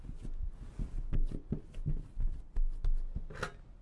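Soft dough being handled and pressed on a stone countertop: irregular soft slaps, rubs and knocks of hands and dough on the hard surface, loudest about one and a half seconds in.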